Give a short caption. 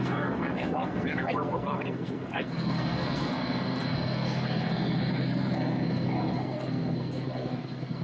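A steady mechanical drone with a low hum, under indistinct voices.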